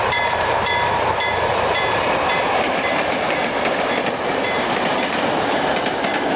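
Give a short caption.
Freight train of loaded log wagons rolling past: steady rumble and clickety-clack of wheels on the rails.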